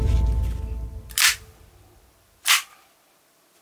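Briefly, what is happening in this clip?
Sharp plastic clicks from a toy pistol being loaded and shot: a magazine snapping into the grip, two single clacks.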